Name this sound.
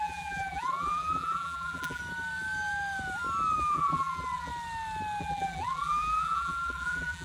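siren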